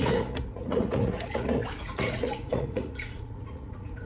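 Metal mesh sieve being shaken over a stainless steel mixing bowl to sift dry ingredients into the batter, giving short uneven strokes about three times a second.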